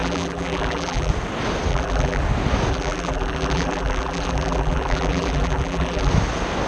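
Surf breaking and washing up a sandy beach, with steady wind buffeting the microphone as a low rumble.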